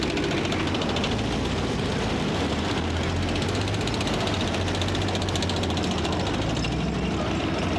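Military vehicle engines running steadily as the parade column drives past: a low, continuous drone with a fast, even rattle above it.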